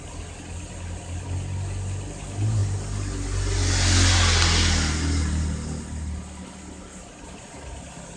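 A motor vehicle driving past: a low engine rumble that builds, peaks with a rush of noise about four seconds in, then fades away.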